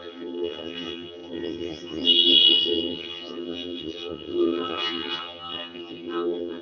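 A flock of domestic pigeons cooing continuously, many low, overlapping coos. About two seconds in comes a louder, brief high-pitched sound lasting under a second.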